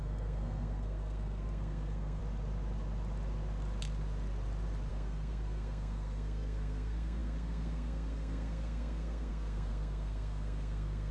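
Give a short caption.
Excavator engine running steadily under load, heard from the machine itself, with a few sharp metallic clanks spread through.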